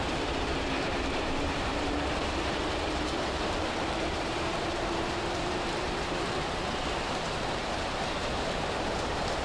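Keihan 2200-series electric train pulling out and accelerating away, its traction motors giving a low whine that rises slowly through the first half. Steady rain hiss underneath.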